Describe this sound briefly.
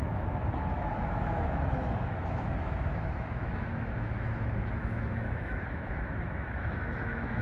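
Steady low rumble of motor traffic.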